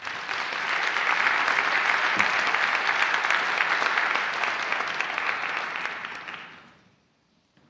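Conference audience applauding in a large hall. The clapping starts at once, holds steady for about six seconds, then dies away.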